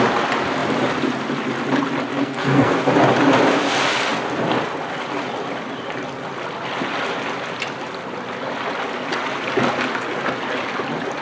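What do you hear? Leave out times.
Yamaha FX 160 jet ski running, its jet pump churning the pool water into waves and spray.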